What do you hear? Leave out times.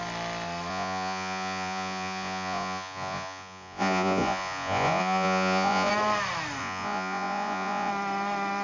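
Stihl two-stroke chainsaw running and cutting through a log.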